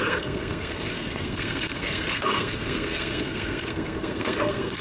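A metal ladle scraping through gravy in a large aluminium cooking pot, with sharp clinks against the pot at the start, about midway and near the end.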